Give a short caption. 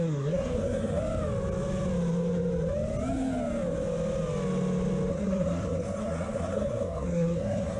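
RC car's motor running hard at speed.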